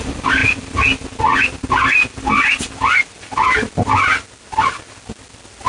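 Guinea pig giving a run of faint, short rising squeaks, about two a second, trailing off near the end.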